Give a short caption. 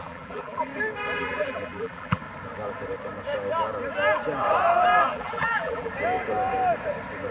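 Shouts and calls of several men across an open football pitch during play, with no commentary over them.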